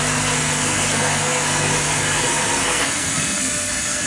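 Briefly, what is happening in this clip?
Eye drop filling and capping machine running with a steady mechanical noise and a low hum.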